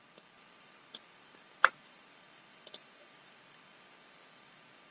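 Computer mouse button clicking, about six short faint clicks over the first three seconds, the loudest a little under two seconds in.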